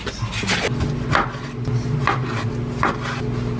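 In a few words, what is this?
microwave oven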